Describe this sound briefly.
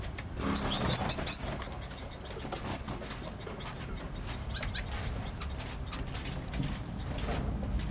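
Small aviary birds (finches and canaries) giving short, high chirps scattered throughout, with wing flutters.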